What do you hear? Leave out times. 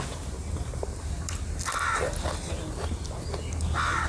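Someone chewing a meal with a few wet lip smacks. Three short harsh bird calls sound in the background, the loudest sounds here.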